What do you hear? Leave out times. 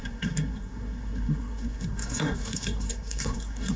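Close-up eating sounds: crunchy, flaky pie crust being chewed, with a metal fork clinking and scraping on a ceramic plate in short clicks, a few of them sharp and loud.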